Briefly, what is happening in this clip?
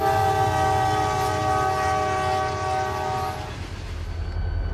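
Norfolk Southern diesel freight locomotives passing with their multi-chime air horns sounding: two short blasts early on.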